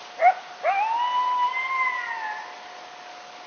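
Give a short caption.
Coyote calling.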